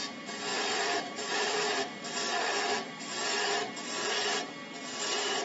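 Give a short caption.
Turning tool cutting grooves into wood spinning on a lathe.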